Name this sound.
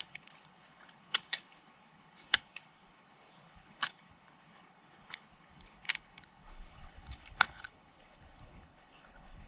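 clicks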